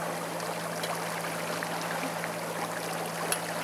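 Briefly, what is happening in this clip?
Steady rush of water along the hull of a moving boat, with a constant low hum underneath.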